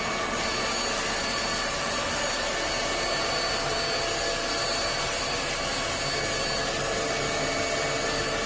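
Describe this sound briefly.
ILIFE Shinebot W450 robot mop running as it drives across a hard floor: a steady motor whir with a constant high whine over it.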